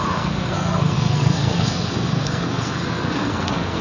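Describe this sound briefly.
Outdoor background noise: a low steady rumble that grows gradually louder, with a few faint brief high chirps.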